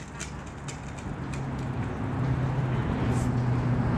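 City traffic noise, with a motor vehicle's low engine hum growing louder through the second half.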